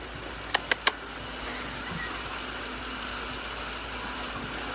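Steady hiss of rain falling, with three quick sharp clicks about a second in.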